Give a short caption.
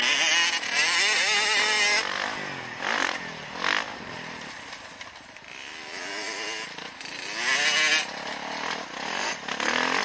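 Dirt bike engine revving up and down as it is ridden hard, the pitch rising and falling with the throttle.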